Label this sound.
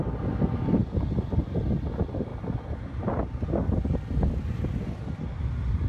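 truck engine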